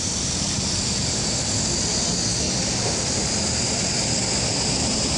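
Steady outdoor ambience: a continuous high-pitched insect chorus from the trees, over a low rumble of wind on the microphone.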